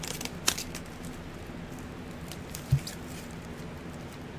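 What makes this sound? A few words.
plastic wrap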